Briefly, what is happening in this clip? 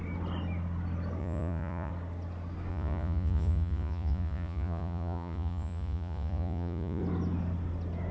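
Supermarine Spitfire Mk IIa's Rolls-Royce Merlin V12 running at low power on the landing approach: a steady, deep drone that grows slowly louder as the aircraft nears. The engine is still running normally here.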